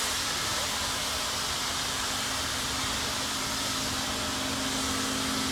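Union Pacific Big Boy 4014, a 4-8-8-4 articulated steam locomotive, venting steam in a loud, steady hiss, with a faint steady hum underneath.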